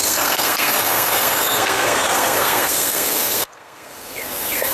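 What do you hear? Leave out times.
Camp-table sounds.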